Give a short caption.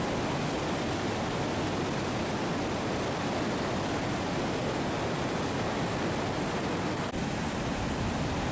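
River in flood pouring over a weir, a loud, steady rush of churning floodwater swollen by three days of rain.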